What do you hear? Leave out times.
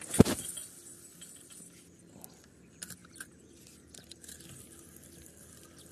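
Spinning rod and reel being fished.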